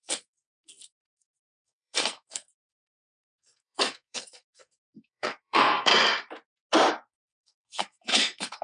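Rider-Waite tarot deck being shuffled by hand: a quick series of short card-shuffling rustles and snaps, with silent gaps between them.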